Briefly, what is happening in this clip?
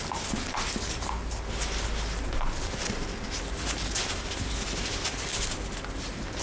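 Disposable-gloved hands handling and weaving soft pie-dough strips on a silicone baking mat: faint glove rustles and soft pats and taps of dough, in scattered, irregular little clicks.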